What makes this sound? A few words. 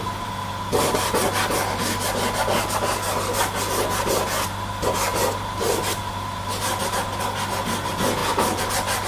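pastel drawing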